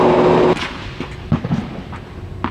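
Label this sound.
hum and tennis ball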